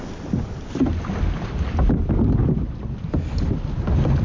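Shallow river water splashing and sloshing around kayaks in irregular bursts, with wind rumbling on the microphone.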